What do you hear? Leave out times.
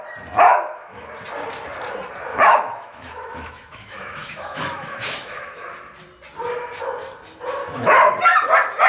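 Puppies barking and yipping while they play-fight.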